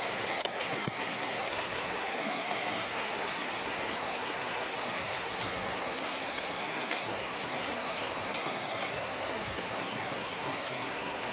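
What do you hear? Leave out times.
Heavy rain falling steadily, a dense even hiss with a few faint sharp ticks scattered through it.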